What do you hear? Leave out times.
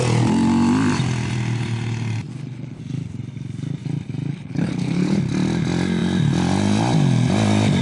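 Dirt bike engines revving up and down as the bikes ride past, the pitch rising and falling with the throttle.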